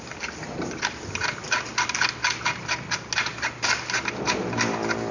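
Sharp, uneven clicking from a laser machine's handpiece, several clicks a second, then a steady hum sets in about four and a half seconds in.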